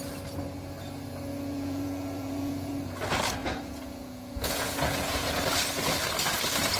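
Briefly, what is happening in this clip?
Volvo hydraulic excavator's diesel engine running steadily while its grapple tears into a house. Repeated cracks of splintering wood and breaking glass.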